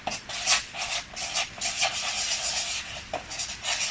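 Whiteboard marker writing on a whiteboard: a faint, quick run of short pen strokes as a word is written out.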